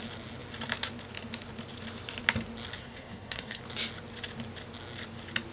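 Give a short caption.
Irregular small clicks and taps of hands handling thread and tools on a wooden desktop, over a steady low hum.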